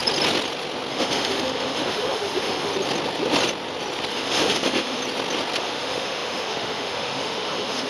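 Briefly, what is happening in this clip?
Cabin noise on the upper deck of an Alexander Dennis Enviro400 double-decker bus on the move, sped up fourfold: a dense, steady rush with frequent sharp rattles and knocks.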